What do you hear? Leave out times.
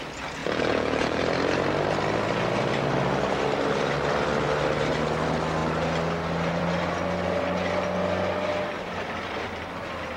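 Canvas-topped military truck's engine running and pulling away, its pitch climbing as it accelerates through the gears.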